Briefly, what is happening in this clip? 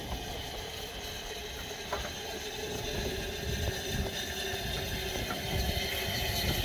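Narrow-gauge 2-6-2T steam locomotive Lyd rolling slowly past, its coupling rods and valve gear clanking and rattling over the rails.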